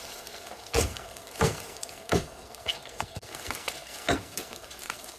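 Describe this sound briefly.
Machete chopping at the base of a bamboo culm.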